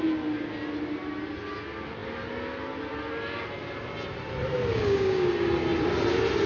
Scratchers Ln, West Kingsdown, Longfield, UK - British Superbikes 2005 ... FP1(contd) ...
British Superbikes 2005 ... free practice one(contd) ... the Desire Wilson stand ... one point stereo mic to minidisk ...